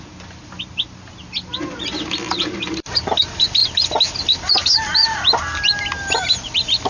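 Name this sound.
chicks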